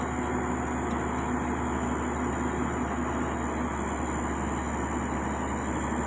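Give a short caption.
Heavy road-construction machinery, a motor grader and a road roller, running steadily on diesel engines with a constant hum and no breaks.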